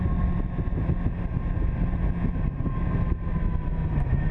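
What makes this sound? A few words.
motorcycle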